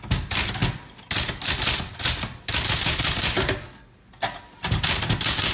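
Typewriter keys striking the platen in quick runs of clicks, about five or six a second, with short pauses between words and a longer pause about three and a half seconds in, as text is typed on a 1971 Sears Newport typewriter built by Messa.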